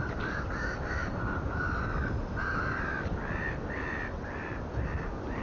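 A bird calling: a quick run of short, harsh calls of the same pitch, about three a second, with two held longer, in a rough rhythm.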